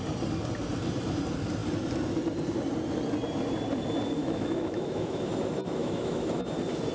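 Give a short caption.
Steady cabin noise of a McDonnell Douglas MD-82 airliner, its rear-mounted Pratt & Whitney JT8D turbofans running, heard from inside the passenger cabin.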